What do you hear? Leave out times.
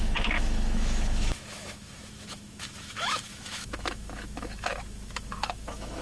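Camping gear being handled in a small space: rustling of fabric bags with scattered clicks, clinks and knocks of small items being moved and set down.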